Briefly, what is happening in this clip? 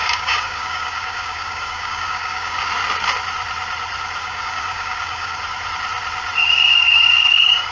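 Model train sounds under a steady hum.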